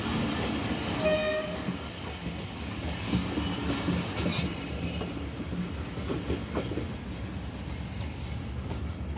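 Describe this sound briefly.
Pakistan Railways passenger coaches of a departing train rolling past at close range, a steady rumble of wheels running over the rails.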